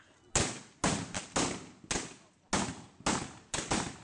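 Rapid, irregular exchange of black-powder revolver shots, about nine in all, each a sharp crack with a short echoing decay; the first comes about half a second in, and several fall in quick succession near the end.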